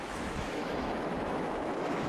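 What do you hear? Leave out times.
River rapids rushing and splashing against a sea kayak's bow, with wind buffeting the microphone in gusts.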